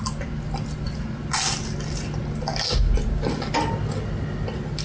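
A person biting into and chewing a zapiekanka, a toasted open baguette with melted cheese: a few faint bites and chews, the loudest about three seconds in.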